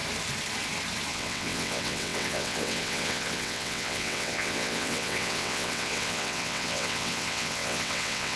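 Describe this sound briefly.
A steady stream of water pouring and splashing into a fish tank, churning its surface, with indistinct voices in the background.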